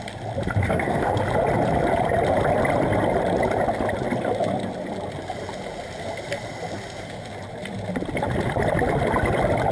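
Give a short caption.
Scuba regulator exhaust bubbles from the filming diver's own breathing underwater.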